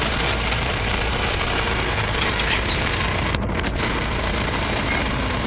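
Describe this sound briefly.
Single-engine light aircraft's piston engine and propeller running steadily, heard from inside the cockpit.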